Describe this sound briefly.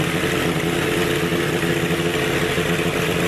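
Suzuki GSX-R750R race bike's inline four-cylinder engine being blipped on a stand.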